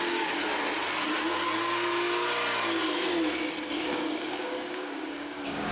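Car engine revving up and easing off again as the car pulls away, then running at a steadier pitch near the end.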